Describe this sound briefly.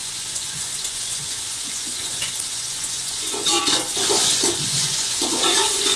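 Raw chicken slices sizzling in hot oil in an aluminium pot while a metal spatula stirs them.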